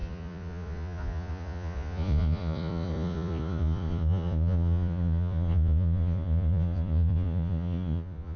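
City street traffic: a steady low rumble of car engines and road noise, becoming louder about two seconds in.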